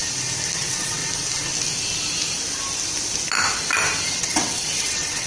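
Steel spoon stirring grated coconut into sautéed spinach in a stainless steel kadai, over a faint steady sizzle, with several sharp clinks of the spoon against the pan in the second half.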